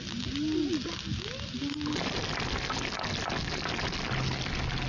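Chicken sizzling on a wire grill over charcoal, with crackles from the coals. About two seconds in, it changes to a pan of meat stew sizzling on a portable gas stove, stirred with a wooden spoon, with scattered clicks.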